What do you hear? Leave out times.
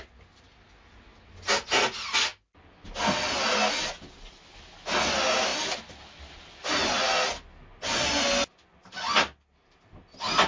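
A cordless drill driving screws into a wooden workbench frame and plywood top, heard as many short bursts with gaps between them, along with the rubbing of wood being handled.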